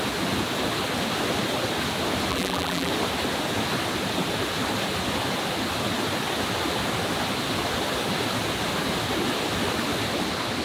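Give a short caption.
A small waterfall pouring into a forest stream pool, making a steady rush of water.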